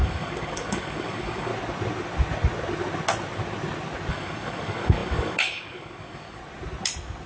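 A few sharp clicks of plastic electrical switches being flipped, with soft knocks as the wire ends are handled at an extension board, over a faint steady room hum.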